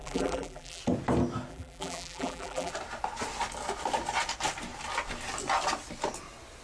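Scattered clicks, knocks and rustling of things being handled in a small, echoing shooting booth, with a sharper double knock about a second in.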